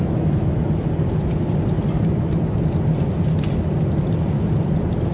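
Steady airliner cabin noise in flight: a loud, even low rumble of jet engines and airflow, with a few faint clicks over it.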